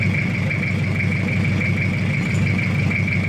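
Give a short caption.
Toyota 1C four-cylinder diesel engine idling steadily, a low running note with a steady high whine over it.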